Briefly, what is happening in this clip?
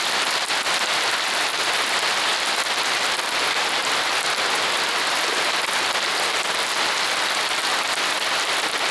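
Steady rain falling on puddled pavement: an even hiss of water with a fine patter of individual drops splashing, holding at the same strength throughout.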